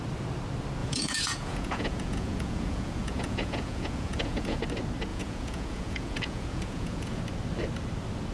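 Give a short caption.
Small metal clicks and ticks of hand tools on a small RC crawler's chassis and hardware.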